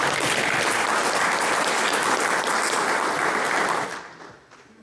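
Audience applauding, a dense patter of many hands clapping that starts at once, holds steady for about four seconds, then dies away.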